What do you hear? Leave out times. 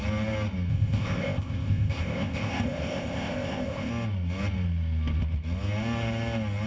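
Dune buggy engine running hard and revving up and down over and over as it drives across the sand.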